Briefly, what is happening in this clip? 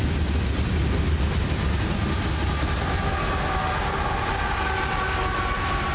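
Freight train cars rolling past close by: a steady rumble and clatter of steel wheels on the rails.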